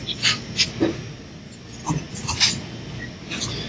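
About six faint, scattered clicks from a computer keyboard and mouse over quiet room tone.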